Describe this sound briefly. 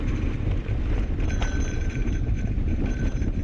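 Mountain bike rolling along a dirt singletrack, with a steady rumble of wind and tyre noise on the bike-mounted camera.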